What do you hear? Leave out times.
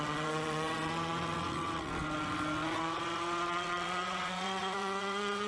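Yamaha TZ250 two-stroke racing engine running hard, heard onboard.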